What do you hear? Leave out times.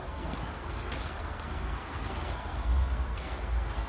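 Footsteps in snow, a run of soft irregular steps, over a low rumble on the phone's microphone.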